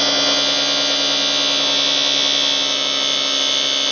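Electric power tool with a spinning sanding disc running steadily, its motor giving an even whine as the disc works against the vice's metal.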